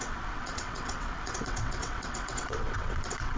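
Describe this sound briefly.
Computer keyboard keys pressed irregularly, a scattering of separate clicks rather than steady typing, as shortcut keys are used one at a time.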